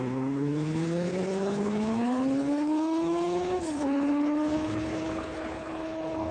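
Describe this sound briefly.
Classic car engines pulling away.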